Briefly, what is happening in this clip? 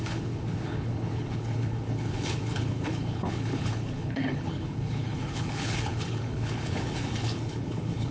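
Plastic cling wrap being unrolled and crinkled, with a few sharp clicks and knocks.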